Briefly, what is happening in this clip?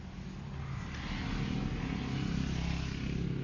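Road traffic: motor vehicles driving past one after another, their engine hum swelling and fading.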